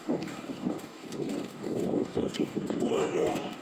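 Bicycle rolling on asphalt, with gusty wind rumbling on the microphone from the ride's speed. A louder, sharper sound cuts in briefly about three seconds in.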